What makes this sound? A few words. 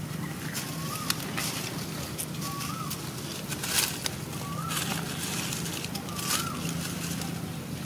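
animal calls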